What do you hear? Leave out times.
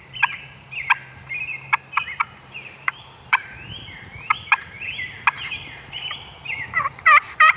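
Wild turkeys calling.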